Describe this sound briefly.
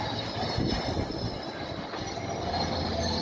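Crawler bulldozer on the move: its steel tracks squeal steadily and high-pitched, with occasional clanks, over the rumble of the diesel engine.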